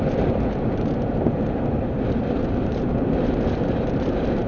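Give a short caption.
Steady road and engine noise heard from inside a moving car's cabin.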